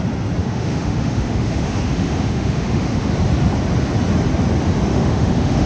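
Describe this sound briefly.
Ocean surf washing in.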